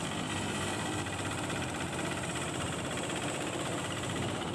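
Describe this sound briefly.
Power thresher's single-cylinder diesel engine and threshing drum running steadily with a knocking beat while sheaves of rice are fed in to strip the grain from the straw.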